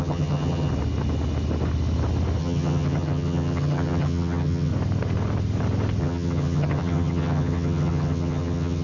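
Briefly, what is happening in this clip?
Motorcycle engine running steadily at road speed, its low note shifting slightly a few times, with wind rushing over the microphone.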